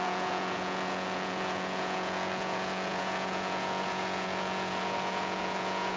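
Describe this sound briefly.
Race car engine heard from on board, held at high revs along the straight.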